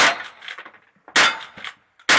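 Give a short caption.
Revolver shots at steel plate targets.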